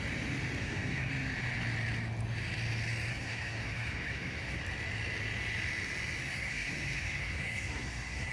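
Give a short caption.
4x4 RC car's motor and drivetrain whining steadily as it drives through snow, the pitch shifting up and down a few times with the throttle.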